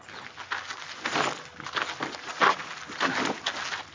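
Footsteps crunching on a gravel driveway: several people walking, an uneven run of crunches that gets louder in the second half.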